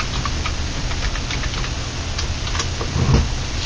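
Computer keyboard being typed on: a quick, irregular run of key clicks, with one heavier knock about three seconds in.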